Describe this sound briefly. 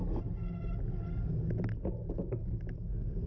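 Steady, loud rumble and rattle of a cyclocross bike ridden over rough off-road ground, picked up by a camera on the bike or rider, with scattered knocks.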